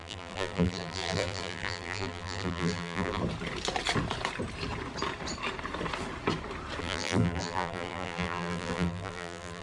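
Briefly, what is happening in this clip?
Goats feeding at a wooden pen: irregular clicks, knocks and rustles as they eat and shift against the wooden boards, with a handful of louder knocks.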